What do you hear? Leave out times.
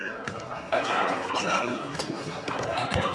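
Basketballs bouncing on a hardwood gym floor, with many overlapping voices in a large gym. The sound grows louder and busier.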